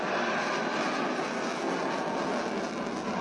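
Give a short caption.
Military jet aircraft flying overhead, its engine noise a steady, even rush.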